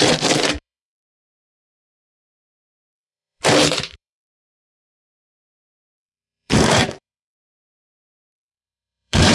Schritte - Schuhe kratzen auf Steinboden
Shoe soles scratching over stone floor. Moving feet without raising the shoes
steps, shoes, sole, field-recording, stone, floor, scratch